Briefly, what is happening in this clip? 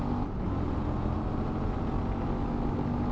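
Suzuki V-Strom 650 XT's 645 cc V-twin engine running steadily at cruising speed on the road.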